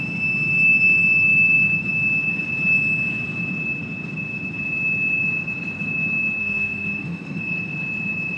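Freight train's covered hopper cars rolling past with a low rumble of wheels on rail, over a steady high-pitched wheel squeal that holds one pitch throughout.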